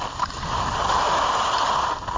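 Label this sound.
skis on snow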